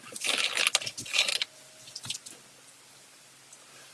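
A brief rustling, crunching handling noise lasting about a second and a half, followed by a shorter, fainter rustle about two seconds in.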